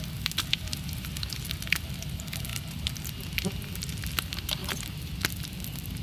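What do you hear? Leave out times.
Eggs and sausages frying in a small pan over an open wood fire, a steady sizzle.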